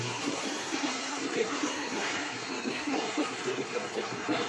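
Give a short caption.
Aquarium air stone bubbling steadily, a dense stream of bubbles rising and breaking at the water surface.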